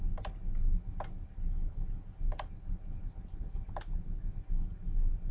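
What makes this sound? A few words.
mouse click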